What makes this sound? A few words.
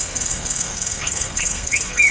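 insects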